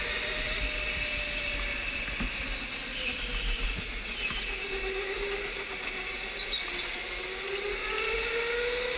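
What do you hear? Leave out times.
Electric go-kart motor whine, rising in pitch as the kart accelerates and falling as it slows, several times over. Short high tyre squeals come now and then as the kart turns through corners, over a low rumble.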